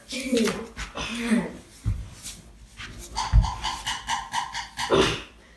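A child's strained groaning and a held high-pitched whine as he struggles up off the floor with his legs inside a sweater's sleeves, with three dull thumps on the floor, the loudest near the middle.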